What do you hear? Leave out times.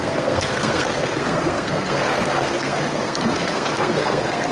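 Flowing water of a stream, a steady rushing and trickling.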